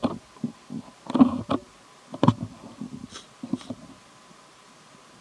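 A fly buzzing close by, cutting off just under half a second in, then scattered soft knocks and crackles with quiet gaps between them.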